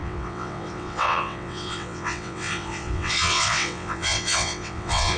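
A stainless steel pan lid is handled on the stovetop, with a sharp clink about a second in and a run of metallic clanks and clatters in the second half, the loudest near the end. A steady hum runs underneath.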